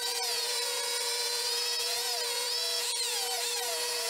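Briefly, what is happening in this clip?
High-speed rotary tool grinding inside a cylinder head's port, porting the head: a steady motor whine, with the grinding pitch wavering as the bit bears on the metal.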